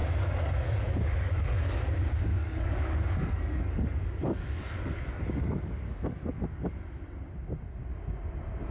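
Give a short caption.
Jet2 Boeing 737's jet engines at take-off thrust on its take-off roll along a wet runway.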